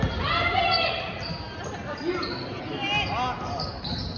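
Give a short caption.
Basketball play on a hardwood gym court: sneakers squeaking in short chirps and the ball bouncing, among voices of players and onlookers.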